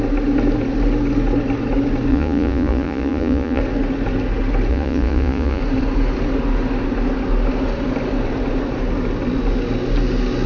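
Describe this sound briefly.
Steady drone with a low rumble from a bicycle ride picked up by a GoPro action camera, keeping an even level throughout.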